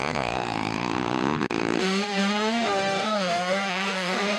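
Motocross dirt bike engines revving, the pitch rising and falling as the throttle is worked. The sound changes abruptly about two seconds in.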